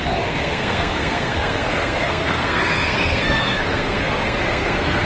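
Steady rush of a waterfall, with faint voices about halfway through.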